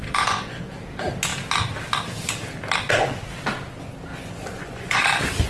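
Soft, scattered clicks and taps as a baby's hands paw at a plastic rolling rattle toy and the tatami mat.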